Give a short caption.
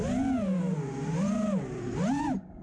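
FPV racing quadcopter's Stout V3 brushless motors on a 5S battery whining, the pitch swinging up and down with throttle.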